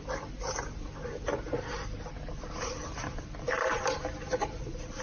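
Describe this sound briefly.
Small metal screw clamps being fitted and tightened down onto wooden pads: scattered light clicks and knocks of metal on wood.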